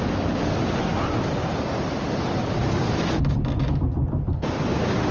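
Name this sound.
ocean waves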